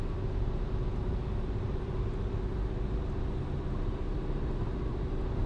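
Steady road and engine drone heard from inside a 2016 Dodge Dart's cabin at highway speed, with a constant low hum running underneath.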